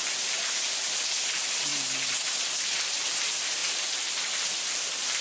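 Heavy rain pouring steadily on the ground and paving, a dense, even hiss.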